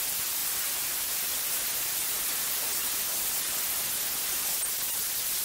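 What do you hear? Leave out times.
Loud, steady harsh static noise with no tune or beat, its hiss strongest in the high range: a raw-data glitch track, computer data played back as sound.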